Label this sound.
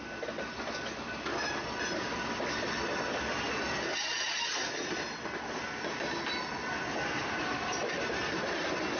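freight train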